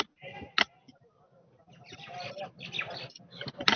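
Computer mouse clicking a few times as pen-tool anchor points are placed, with birds chirping in the background.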